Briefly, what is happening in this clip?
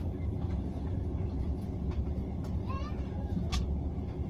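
Steady low rumble of a moving passenger train heard from inside the carriage, with a few sharp clicks.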